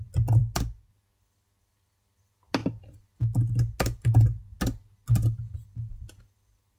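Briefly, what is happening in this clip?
Typing on a computer keyboard.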